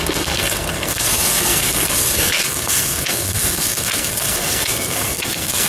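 Blueberry pancakes sizzling on an electric griddle while a silicone spatula flips them one after another. From about the middle there is a short sharp tap with each flip, roughly one every three-quarters of a second.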